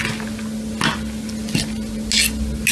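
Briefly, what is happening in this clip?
Metal spoon and fork tossing dressed lettuce in a glass bowl: irregular clinks and scrapes of the utensils against the glass, some louder than others, over a steady low hum.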